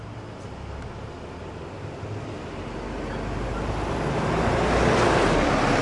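Hybrid city bus approaching and passing close by, its engine and tyre noise growing louder to a peak about five seconds in.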